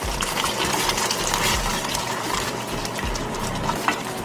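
Wooden spoon stirring thick barbecue sauce in a stainless steel pot on the stove, with a steady hiss underneath and a few light knocks and scrapes of the spoon.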